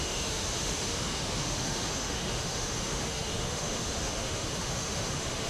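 Waterfall and river water rushing, a steady even noise with no change in level. A faint high peep repeats about once a second over it.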